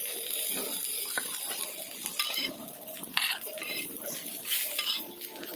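Fish frying in oil on an iron tawa, a steady sizzle, with a few clinks and scrapes of a metal spatula against the pan.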